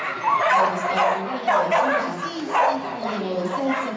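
A dog barking and yipping repeatedly over continuous crowd chatter.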